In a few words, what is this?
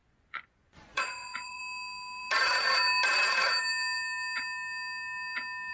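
telephone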